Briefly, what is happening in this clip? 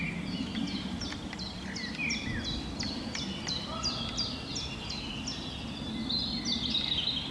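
Woodland birdsong: several songbirds chirping and trilling at once, in quick overlapping phrases, over a faint steady outdoor background.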